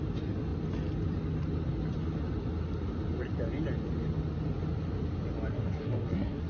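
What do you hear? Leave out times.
Airbus A320 cabin noise heard from a window seat over the wing during the descent: a loud, steady, deep rumble of engines and airflow that holds level throughout.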